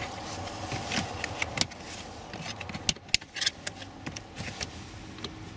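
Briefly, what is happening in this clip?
Plastic dashboard trim and wiring being handled and fitted back in place under the dash of a Toyota RAV4, with many scattered sharp clicks, knocks and rattles over a steady low hum.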